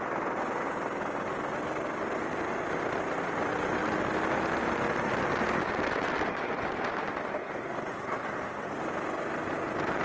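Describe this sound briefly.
Go-kart's 390 cc four-stroke engine running at racing speed, its pitch rising and falling as it accelerates out of the corners and lifts into them, over a steady rushing noise.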